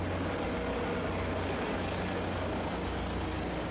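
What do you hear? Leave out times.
Caltrain passenger train passing through the station.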